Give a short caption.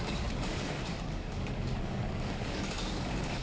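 Dennis Dart single-deck bus with a Cummins diesel and Allison automatic gearbox, heard from inside the saloon with interior rattles.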